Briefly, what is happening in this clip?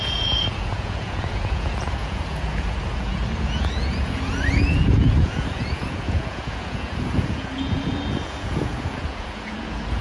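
Outdoor riverside ambience.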